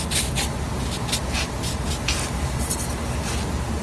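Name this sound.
drawing on paper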